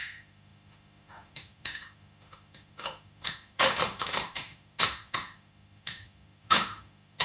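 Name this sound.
hand saw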